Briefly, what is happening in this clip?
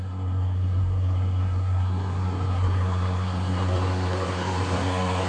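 Steam-hauled train of blue passenger coaches rolling slowly past along a station platform as it pulls out.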